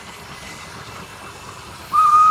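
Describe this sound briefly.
Orenstein & Koppel steam locomotive O&K No. 1 approaching with its train, growing steadily louder.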